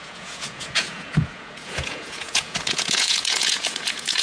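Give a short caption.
Foil trading-card pack being torn open and its wrapper crinkled in the hands.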